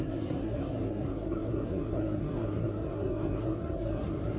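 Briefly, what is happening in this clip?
Motor scooter engine running at a steady, nearly unchanging pitch while riding, with wind and road noise underneath.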